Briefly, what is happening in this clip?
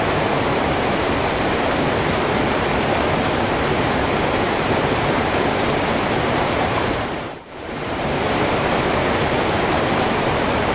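Steady rain falling, a dense even hiss of drops on a wet street.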